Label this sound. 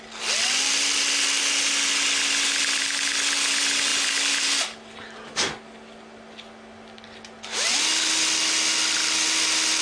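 drill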